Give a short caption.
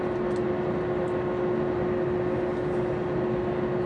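Steady cabin noise inside an Airbus A321neo taxiing: the even hum of the engines at idle and the cabin air.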